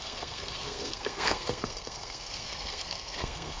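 Bicycle tyres rolling over a dirt trail covered with dry fallen leaves: a steady crackling hiss with a low rumble, broken by scattered clicks and knocks, one louder knock about one and a half seconds in and a few more near the end.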